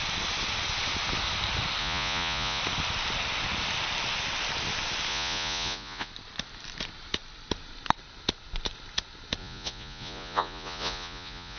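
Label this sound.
mortar and pestle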